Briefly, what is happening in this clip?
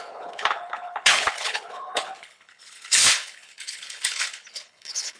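Hatchet chopping and splitting wooden planks.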